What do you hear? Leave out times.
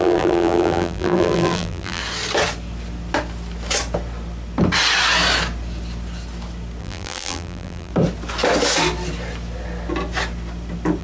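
Drywall knife spreading and scraping joint compound along metal corner bead for a first coat.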